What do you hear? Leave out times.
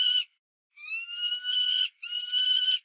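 Peregrine falcon calling.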